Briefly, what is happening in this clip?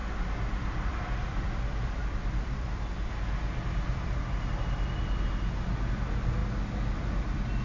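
Steady low rumble of background noise with a light hiss, and a few faint, brief high tones coming and going.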